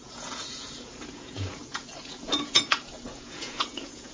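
Kitchen utensils clinking and tapping against dishes and a pot: a few light, sharp clinks about two to three seconds in, one with a short metallic ring, and a single tap near the end.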